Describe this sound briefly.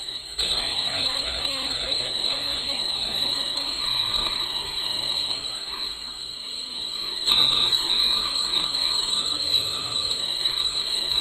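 Blade CP electric collective-pitch R/C helicopter spooling up.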